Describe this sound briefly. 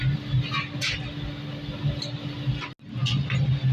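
Shovel and tongs scraping and knocking in foundry sand as brass tap castings are dug out of a sand mould.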